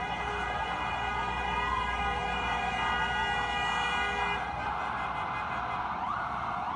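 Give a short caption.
FDNY EMS ambulance siren approaching, switching between a steady wail and a fast rising-and-falling yelp and growing louder.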